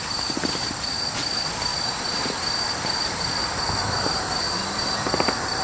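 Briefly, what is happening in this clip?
Crickets chirping in a fast, even pulse.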